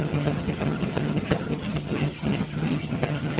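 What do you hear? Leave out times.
Power forging hammer striking a red-hot steel billet over and over, a fast, continuous run of heavy blows over a steady machine drone.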